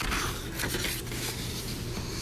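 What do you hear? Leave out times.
A page of a Little Golden Book picture book being turned by hand.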